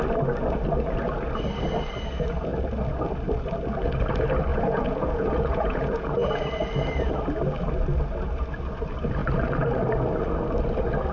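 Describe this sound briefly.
Scuba diver's regulator breathing underwater.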